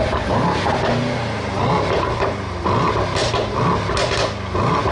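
Mercedes-AMG GT 4-Door Coupe's engine and exhaust revved in short blips while the car stands: about five revs, each rising in pitch and dropping back, with sharp pops and crackles from the exhaust in the middle.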